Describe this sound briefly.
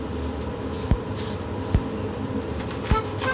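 Dry rustling of seaweed-wrapped kimbap rolls being handled and brushed, with scattered light taps on a wooden cutting board.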